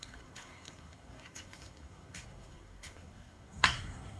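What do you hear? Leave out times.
Metal blade of a long-handled hoe chopping into dry earth, an irregular scattering of sharp strikes.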